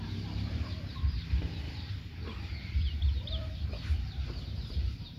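Chickens clucking and peeping in short, scattered calls, over a steady low rumble.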